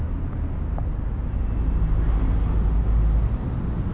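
Road traffic noise in a busy street: a steady rumble of passing cars that grows heavier a little after the middle.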